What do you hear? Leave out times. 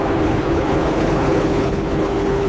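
A large ship running aground under power onto a beach: rushing water with scattered knocks and crunches from the hull.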